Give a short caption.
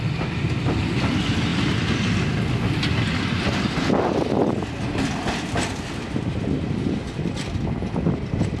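Passenger coaches rolling past at speed, their wheels clicking rhythmically over the rail joints with a steady rumble.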